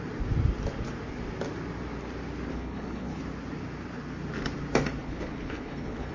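Handling clicks and knocks from the plastic housing of an HP Neverstop 1200a laser printer as its scanner unit is lifted open: a low thump near the start, a few light clicks, and a sharp click about four and a half seconds in. A steady low hum runs underneath.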